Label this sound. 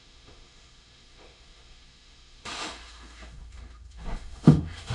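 meat packages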